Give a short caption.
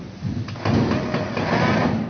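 Cordless drill/driver driving screws into a steel locker's sheet-metal panel, in several bursts of a fast rattling whirr.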